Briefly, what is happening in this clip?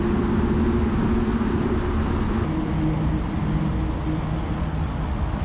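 Wind buffeting a handlebar-mounted camera's microphone while a mountain bike rolls along an asphalt path, with a steady rumble and hiss.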